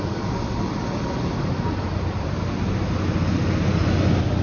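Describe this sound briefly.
Airliner engines.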